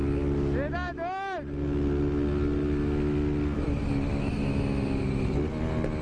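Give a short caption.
Honda 160 cc single-cylinder motorcycle engine running under way.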